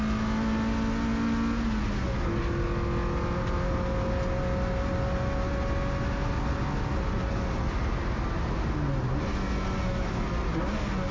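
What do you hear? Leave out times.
Rear-mounted Honda H22A four-cylinder engine of a Mini race car running hard at racing speed.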